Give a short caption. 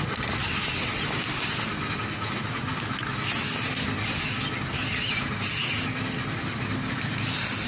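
Aerosol spray paint can hissing in repeated bursts with short breaks between, as a coat is sprayed onto a clay drainage tray.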